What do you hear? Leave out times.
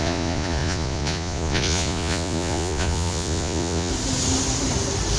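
Noodles sizzling on a hot flat-top griddle while two metal spatulas scrape and toss them, with sharp clacks of steel on steel every so often.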